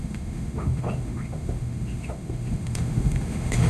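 Felt-tip marker squeaking on a glass lightboard in short chirps as words are written and underlined, with a couple of sharp taps near the end.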